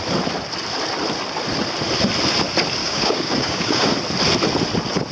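Wind buffeting the microphone on a small sailboat under way, over water splashing and slapping against the hull in irregular knocks.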